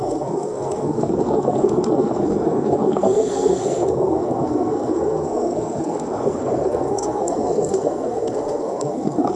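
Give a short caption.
Scuba diver's regulator breathing heard through an underwater camera housing: a steady, muffled bubbling rumble of exhaled air.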